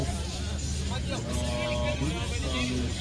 Soundscapes > Other
Wildcards Drag Race 2025 AUDIX D6, DPA 4055 Kick-Drum Microphone Portable audio recorder: Sound Devices MixPre-6 II This particular clip was made using two bass durm microphones to record the drag race.
AUDIX, DPA, Drag, Kiltsi, Race, Wildcards